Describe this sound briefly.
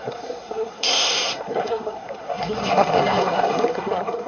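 Scuba diver breathing through a regulator underwater.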